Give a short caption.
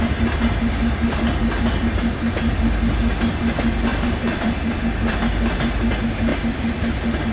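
Two Soviet M62 diesel locomotives in multiple, their two-stroke V12 diesels running under power with a steady pulsing drone as they haul a passenger train away.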